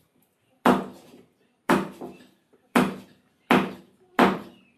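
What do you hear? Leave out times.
A machete chopping through a pomfret into a wooden chopping block.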